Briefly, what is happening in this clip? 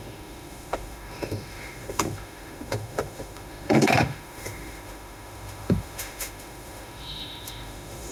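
Scattered knocks, clunks and thuds of hands working old gauges and a plastic instrument housing out of a fibreglass boat dashboard.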